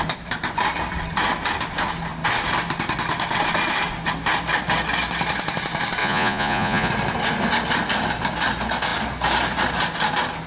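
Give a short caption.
Kobelco excavator's hydraulic rock breaker hammering into quarry rock in rapid blows, over the steady drone of the excavators' diesel engines.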